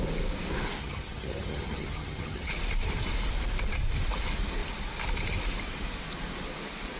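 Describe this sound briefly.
Wind buffeting the microphone in gusts.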